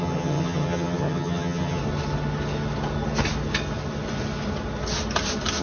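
Steady low hum of a running motor or appliance, with a few faint light ticks about three and a half seconds in and again near the end.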